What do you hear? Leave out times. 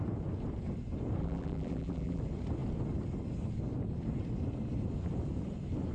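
Water pouring over a concrete dam's spillway, a steady rushing roar.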